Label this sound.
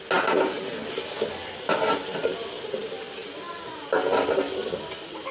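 stirring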